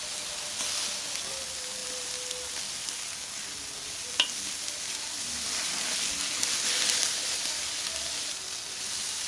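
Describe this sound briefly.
Salted chuck steak sizzling on a grill over mesquite lump charcoal: a steady crackling hiss.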